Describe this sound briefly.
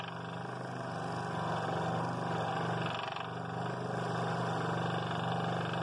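Scroll saw running with a No. 7 reverse-tooth blade, cutting through a thick cedar block: a steady motor hum under the buzz of the blade chewing through the wood.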